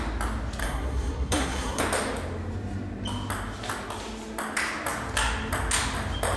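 Table tennis ball clicking off rubber paddles and the table top in a rally, with a brief lull in the middle before a serve and play resumes. A couple of short high squeaks, typical of shoes on the wooden floor, and a steady low hum of the hall underneath.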